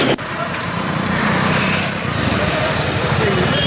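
Outdoor street noise with an engine running, its low, rapid pulsing growing louder toward the end, and faint voices in the background.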